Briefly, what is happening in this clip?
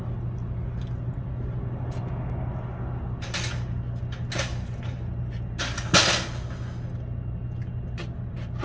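Hammer blows and sharp metal clanks on the wheel caster of a wire shopping cart lying on its side.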